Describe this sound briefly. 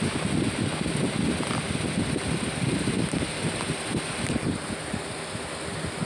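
Box fan running next to the bed, its airflow buffeting the phone's microphone with an uneven low rumble over a steady hiss.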